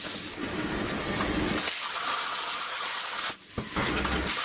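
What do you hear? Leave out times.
Plasma cutter cutting steel.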